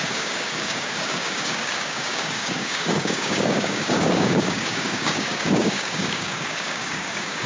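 Hailstorm with heavy rain: a dense, steady pounding of hailstones and rain with many sharp individual impacts, swelling into two louder, rumbling surges about halfway through and again around five and a half seconds in.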